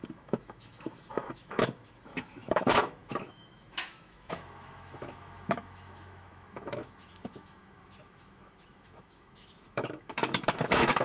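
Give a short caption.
Clicks, taps and rattles of a fuel pump motor, its plastic bracket and wires being handled and fitted together by hand, coming in irregular bunches.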